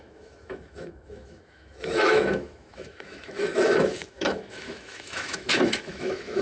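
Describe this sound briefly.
Steel lift arm of a garden-tractor snowblower hitch being threaded into place: metal scraping and rubbing against the frame, with scattered clicks and knocks.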